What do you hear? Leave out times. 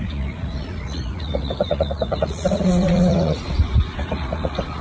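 Chicken clucking.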